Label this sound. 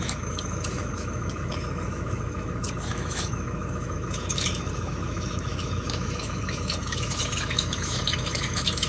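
room noise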